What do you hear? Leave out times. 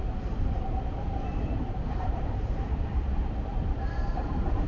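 Electric commuter train running at speed, heard from inside the front car: a steady low rumble of wheels on rail.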